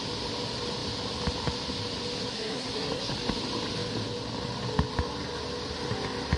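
A model train running along its track with a steady motor and wheel hum, and short clicks in close pairs three times as its wheels pass over rail joints.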